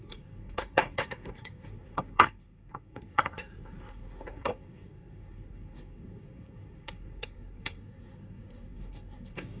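Sharp metallic clinks and knocks in quick clusters during the first five seconds, with a few fainter ones later: an adjustable wrench and the steel axe-head fittings handled and set down on a wooden board.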